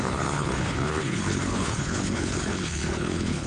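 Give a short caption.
2006 Honda CRF250R's four-stroke single-cylinder engine being ridden hard around a motocross track, its pitch rising and falling again and again with the throttle and gear changes.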